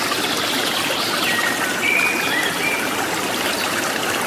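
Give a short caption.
Steady running water like a babbling stream.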